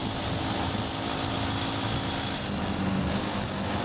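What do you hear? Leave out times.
Riding lawnmower engine running flat out, with steady engine drone and tyre rumble on a gravel road.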